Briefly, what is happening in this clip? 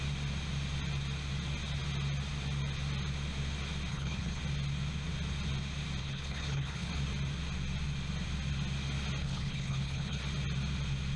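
Rotec radial aero engine running with a steady drone under heavy wind rush, heard from under the wing while the engine trails white smoke in a failure that ends in a forced landing.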